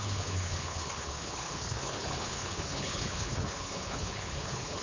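Wind buffeting the microphone: a steady rushing noise, with stronger low rumbling gusts near the start and again around three and a half seconds in.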